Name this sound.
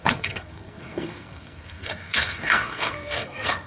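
utensil scraping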